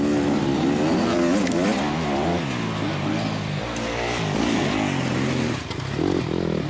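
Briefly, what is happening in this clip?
Motocross dirt bike engine heard close from on board, revving up and falling back over and over as the rider works the throttle and gears around the track.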